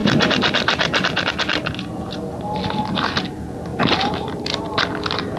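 A foil spice packet tapped rapidly, about ten taps a second, to shake cumin powder into a steel bowl. The tapping stops about two seconds in, and a few faint crinkles and clicks follow, with one sharper knock about four seconds in as the packet is handled and put down.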